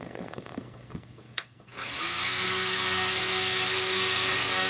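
Electric motor and propeller of an RC plane spinning up with a steady whine and running for about three seconds. It cuts off suddenly, killed by the transmitter's throttle-cut switch, and winds down in a falling whine. A single click comes just before the motor starts.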